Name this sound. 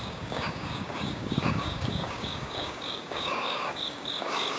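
cricket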